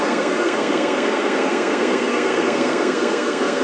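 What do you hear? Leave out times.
Electric motor of a lathe or powered cutter running steadily.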